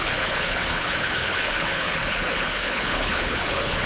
fahrzeuge und schritte in der tiefgarage, mittags
soundmap nrw:
social ambiences, topographic fieldrecordings